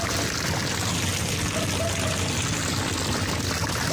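Water running and pouring steadily from an outdoor tap or pipe, a continuous splashing hiss.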